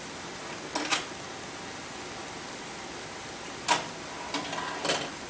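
Steady hiss of an aquarium bubble wall, air streaming up through the water, with a few short sharp clicks or pops: two together about a second in, then several between about three and a half and five seconds in, the first of these the loudest.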